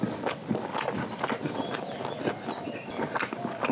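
Close-up eating sounds: chewing, with several sharp crunches.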